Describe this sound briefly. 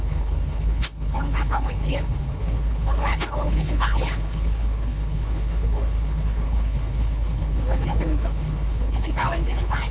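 Small motorboat under way at speed, heard from inside its cabin.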